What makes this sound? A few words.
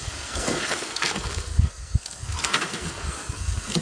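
tree branches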